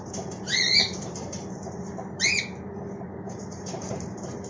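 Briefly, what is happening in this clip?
Cockatiels calling.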